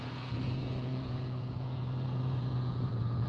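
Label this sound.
snowmobile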